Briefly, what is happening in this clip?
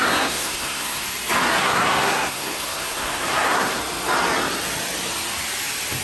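Central vacuum drawing air through a wand and floor tool on a tile floor.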